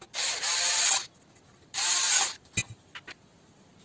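Small cordless electric screwdriver running in two short bursts, the first just under a second and the second about half a second, driving a screw into a buggy's metal chassis plate. A few light clicks follow.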